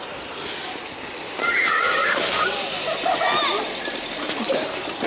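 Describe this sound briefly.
Children shouting and yelling.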